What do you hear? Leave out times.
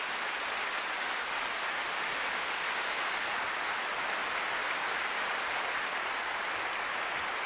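Large audience applauding.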